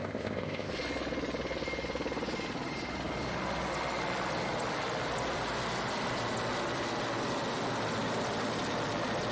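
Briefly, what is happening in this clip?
Mil Mi-8 helicopters flying past low, their rotors and turbines making a loud, steady rushing noise.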